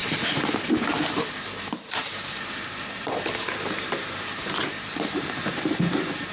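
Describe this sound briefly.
Cardboard packaging being handled: a boxed filter kit slid up and out of a cardboard shipping carton among foam packing pieces.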